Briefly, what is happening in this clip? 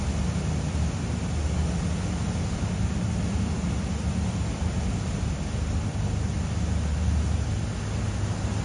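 Sirena 78 motor yacht underway: a steady low engine drone under an even rush of wind and water.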